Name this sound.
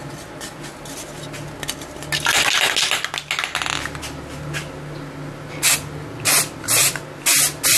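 spray can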